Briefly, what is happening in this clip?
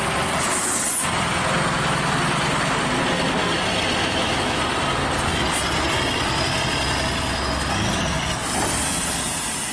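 Scania R580 truck's V8 engine running hard, with short sharp air-brake hisses.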